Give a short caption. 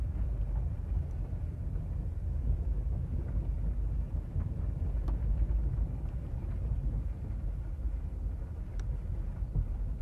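Car driving on a dirt road, heard from inside the cabin: a steady low rumble of tyres and engine, with a few faint clicks from loose gravel.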